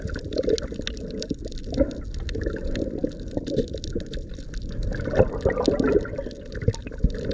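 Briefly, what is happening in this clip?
Water sloshing and gurgling around an underwater camera riding just below the surface. It comes in irregular low surges with scattered small clicks and splashes.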